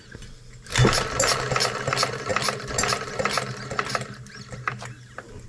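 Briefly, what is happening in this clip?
Small model hot bulb engine being spun over by hand at its flywheel, with a quick run of mechanical clicks from its moving parts that slows as the flywheel coasts down.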